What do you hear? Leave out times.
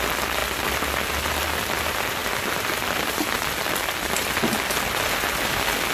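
Steady rain falling on grass, leaves and paving, a constant hiss dotted with fine droplet ticks.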